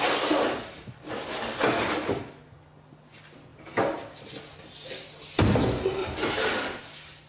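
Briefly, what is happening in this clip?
The small engine of a Dando Terrier crawler-mounted drilling rig running steadily.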